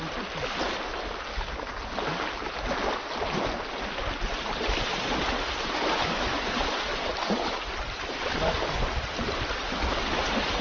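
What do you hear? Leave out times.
Small waves washing against a reservoir shore, with wind buffeting the microphone.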